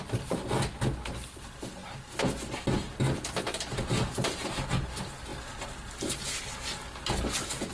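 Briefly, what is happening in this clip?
Handling noise: irregular rustles, scrapes and light clicks of gloved hands pulling a float switch's thin low-voltage wires back through a hole in an air handler's sheet-metal cabinet.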